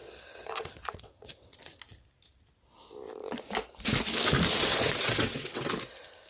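Tissue and packaging paper rustling and crinkling as it is handled in the box, with a few light knocks. There is a pause of about a second and a half in the middle.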